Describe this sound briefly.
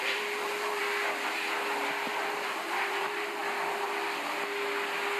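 Pet blow dryer at a dog-wash tub running through its ribbed hose: a steady rush of air with an unchanging motor whine.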